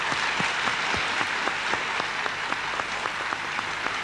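Audience applauding: dense, steady clapping with a few louder single claps standing out.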